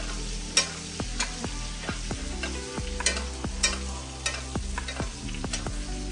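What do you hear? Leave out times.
Ribeye steak frying in a pan of browning butter as it is basted.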